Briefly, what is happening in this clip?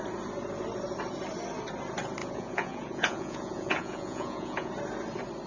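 JCB 3DX backhoe loader's diesel engine running steadily as it works its bucket.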